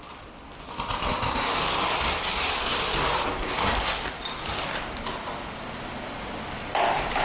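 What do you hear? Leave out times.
A knife cutting down the sides of a corrugated cardboard box.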